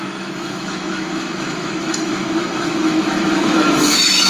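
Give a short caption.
Recorded train sound.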